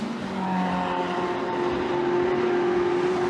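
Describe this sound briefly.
GT3 race car engines running steadily as a group of cars approaches.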